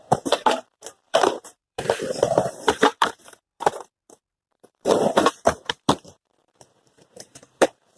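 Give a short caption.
Skateboard tricks on concrete: sharp pops and clacks of the board's tail and deck hitting the ground, with brief rolling of the wheels between, in short bursts separated by abrupt silences.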